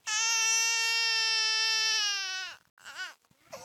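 A small child's faint high voice holding one long steady cry-like note for about two and a half seconds, sagging slightly as it ends, then two short rising-and-falling calls near the end.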